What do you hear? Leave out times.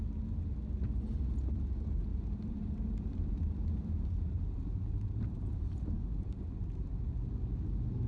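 Car driving on a wet road, heard from inside the cabin: a steady low rumble of engine and tyres, with a few faint ticks.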